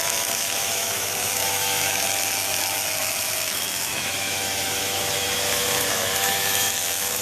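A machine running steadily: a constant low hum with a steady whine above it and a hiss.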